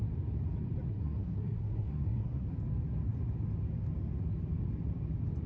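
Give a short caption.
Steady cabin rumble inside an Airbus A350-1000 in descent: airflow over the fuselage and the Rolls-Royce Trent XWB engines, with a faint steady hum over it.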